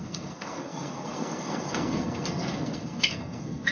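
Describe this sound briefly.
Heavy metal door sliding and bolting shut: a sudden metallic clank, a grinding slide.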